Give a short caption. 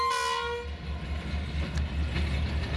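Diesel locomotive horn sounding in rapid groups of short toots.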